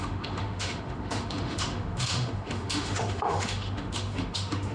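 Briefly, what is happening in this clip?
Eating by hand.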